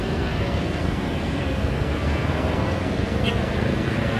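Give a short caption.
Road traffic with motorcycles: a steady low rumble of engines.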